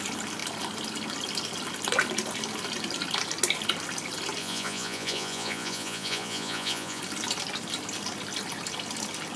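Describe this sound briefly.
Pond water trickling and dripping: a steady, fairly faint splashing with many small scattered drips.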